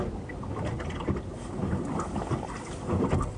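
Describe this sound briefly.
Wind buffeting the microphone and small waves slapping against the hull of a small moored fishing boat.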